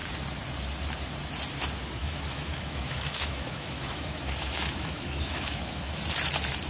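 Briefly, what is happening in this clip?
Footsteps crunching through dry leaf litter and brushing through low undergrowth, heard as irregular short crackles and rustles.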